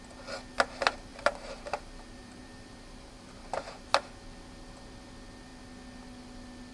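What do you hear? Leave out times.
Scattered sharp computer mouse clicks, about a dozen in all, some in quick pairs, over a steady low hum and faint room noise.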